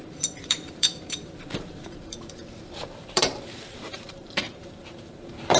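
Poker chips clicking as they are picked up, stacked and set down on the tabletop during a card game: a dozen or so sharp separate clicks, scattered irregularly, with the loudest near the end.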